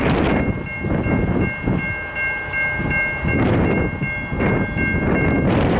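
Distant locomotive air horn sounding a long, steady chord that cuts off near the end, with heavy wind buffeting the microphone.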